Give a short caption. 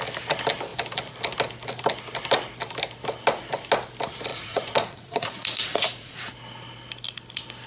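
Irregular small clicks, taps and scrapes of a screwdriver and metal hinge hardware being worked under a refrigerator door as the lower hinge is refitted, over a steady low hum.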